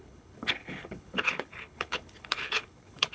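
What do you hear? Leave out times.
A kitten playing with a coaxial cable on a hard floor.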